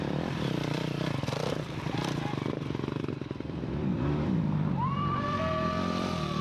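Dirt bike engines running and revving. About four and a half seconds in, one revs up and holds a high, steady pitch.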